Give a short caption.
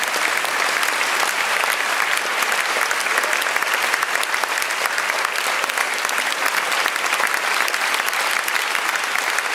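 Audience applauding: dense, steady clapping from a large crowd, holding at the same level throughout.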